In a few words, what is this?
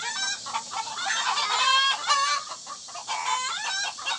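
chicken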